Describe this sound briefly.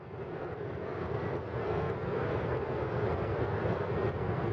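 Heavy, steady roar of a dam spillway discharging: high-pressure water jets shooting from tunnel outlets in the canyon walls, colliding mid-valley to break their energy and crashing onto the riverbed.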